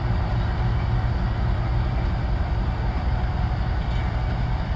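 Pakistan Railways GEU 20 (GE U20C) diesel-electric locomotive's engine chugging steadily under load as it pulls its passenger train away from the station.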